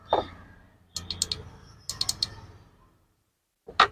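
Sharp, small plastic clicks from handling a portable rechargeable juice blender and its spare battery: a knock, two quick runs of about four clicks, then one louder click near the end as the blender's power button is pressed.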